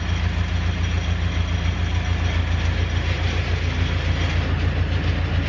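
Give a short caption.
Mustang 940E skid steer running and driving slowly forward, with a steady low engine drone and mechanical clatter.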